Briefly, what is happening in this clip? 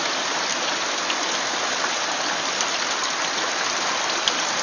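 Fast stream current rushing through a narrow rock channel: a steady hiss of whitewater that grows slightly louder across the stretch.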